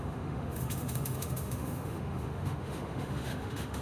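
Small metal pieces jingling in a quick run of light clinks from about a second in, with a few more near the end, over a steady low background rumble.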